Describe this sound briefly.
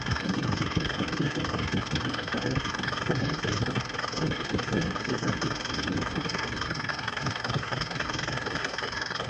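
Isuzu NPR truck engine idling steadily, with a steady high whine over it; the truck's air-conditioning compressor is faulty.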